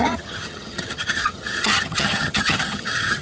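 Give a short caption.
Scattered scrapes, rubs and clicks of handling and movement inside a car cabin, in two busier clusters.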